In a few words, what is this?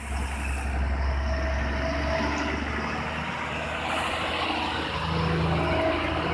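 truck engine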